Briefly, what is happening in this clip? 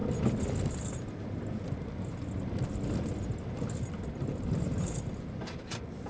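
Mitsubishi Pajero Mini heard from inside the cabin, driving on a snow-covered dirt road.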